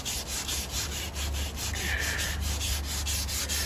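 Sandpaper rubbed by hand around a carbon fibre bicycle seat tube in quick, even strokes, about five a second. It is taking off the clear coat down to the carbon before a crack repair.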